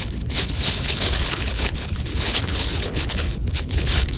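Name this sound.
songbird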